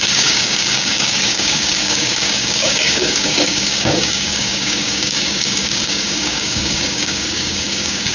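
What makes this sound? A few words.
frying food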